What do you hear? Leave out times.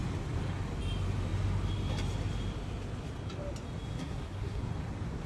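Steady low rumble of passing road traffic, with a few sharp clinks of a steel serving spoon against steel pots as curry is ladled onto a plate.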